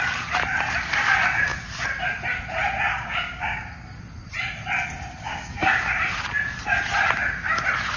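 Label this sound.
dog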